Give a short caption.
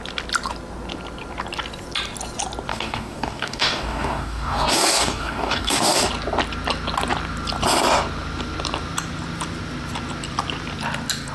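Close-miked eating sounds of spicy ramen noodles in broth.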